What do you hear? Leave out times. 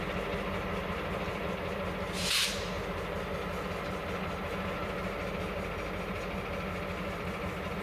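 Diesel locomotive engine running steadily at idle with a constant drone.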